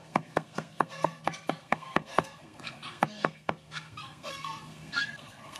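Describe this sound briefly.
Steel cleaver chopping lemongrass on a wooden chopping block.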